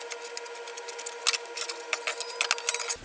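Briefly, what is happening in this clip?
Rapid scraping and rubbing strokes of hand tool work in a workshop over a steady hum.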